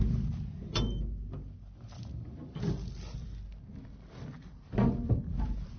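A few sharp knocks or clatters: one right at the start, another about a second later and a third about five seconds in, with a low rumble between them.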